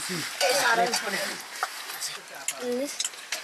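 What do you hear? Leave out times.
Food sizzling in a pan while a utensil stirs and scrapes through it.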